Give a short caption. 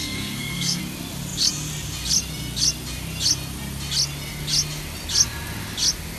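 Yellow-vented bulbul nestlings begging.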